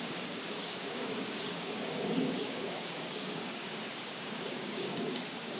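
Steady outdoor background hiss with faint, repeated bird chirps, and two sharp clicks in quick succession about four and a half seconds in.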